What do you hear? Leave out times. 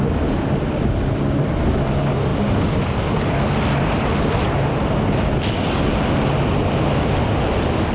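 Sea-Doo Spark personal watercraft engine running at racing speed, its note rising and falling in pitch over a steady rush of water and wind.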